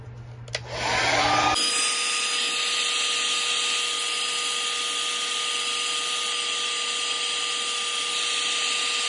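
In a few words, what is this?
hair dryer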